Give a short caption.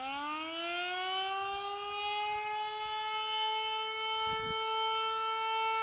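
Canadian Federal Signal Model 2 civil defense siren sounding the Attack signal.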